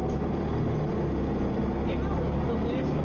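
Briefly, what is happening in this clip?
Inside a 2015 Nova Bus LFS city bus pulling away from a stop.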